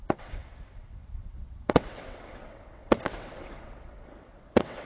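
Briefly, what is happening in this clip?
'King Of Palms' firework cake firing its shots one after another.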